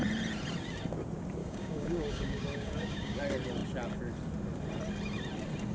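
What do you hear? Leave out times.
Spinning reel being cranked steadily.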